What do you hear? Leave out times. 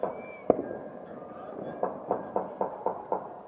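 Distant fireworks and firecrackers going off across a town, a string of irregular bangs and pops from many directions, with celebratory gunshots from the hills among them.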